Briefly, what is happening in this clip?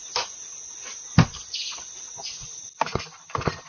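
Steady high-pitched drone of rainforest insects, with scattered clicks and knocks.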